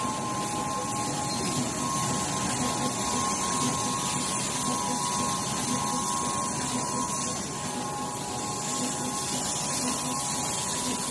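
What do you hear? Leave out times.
LC-416T full servo rotary tube screen printing machine running: steady machine noise with a constant high hum.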